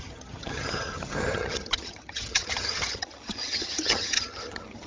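Fly reel clicking in irregular runs of ticks as line comes off or goes onto the spool while a hooked trout is being fought.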